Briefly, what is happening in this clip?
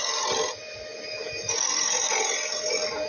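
Skew chisel cutting the face of a wooden bowl blank spinning on a lathe: a hissing scrape of the edge on the wood, in several passes with short pauses between, over the steady hum of the running lathe.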